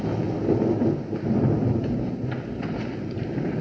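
A low rumbling noise that swells over the first second or two and slowly eases off, with a few faint knocks near the end.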